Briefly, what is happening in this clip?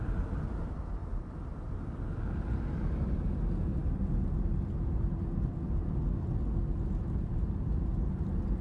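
Steady engine and road noise inside a moving car's cabin.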